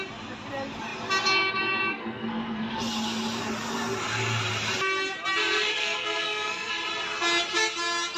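Street traffic with vehicle horns sounding in long steady blasts, several in turn, over voices of people around. About three seconds in, a loud hissing buzz lasts about two seconds.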